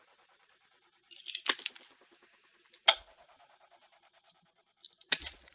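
Mosaic nippers biting into a ceramic plate: three bouts of sharp cracking and clinking as the china snaps, about one, two and a half and five seconds in, the middle one a single crack.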